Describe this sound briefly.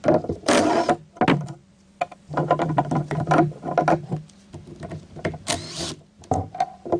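Cordless impact driver backing out the star-bit screws on a Stihl TS 400 cut-off saw's water fitting and recoil cover. It runs in about five short rattling bursts, with sharp clicks of screws and parts being handled between them.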